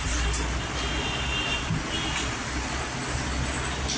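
Mutton curry poured from a small bowl onto rice on a plate, then fingers mixing rice and curry, giving soft wet handling sounds with a small knock just under two seconds in. Under it runs a steady low background rumble like distant traffic.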